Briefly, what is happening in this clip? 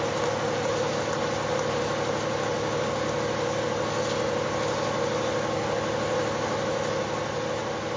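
Train engine running steadily, heard from inside the passenger carriage.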